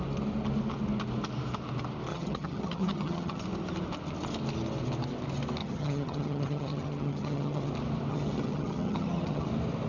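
Horse hooves clip-clopping on the paving as a horse-drawn carriage passes close by, with many sharp clicks. Under them, bowed double basses play low held notes that change pitch every half second or so.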